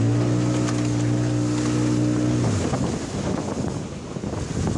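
Small boat's engine running at a steady high pitch, cutting out suddenly about two and a half seconds in. After that, rushing and splashing river water with scattered knocks and wind on the microphone.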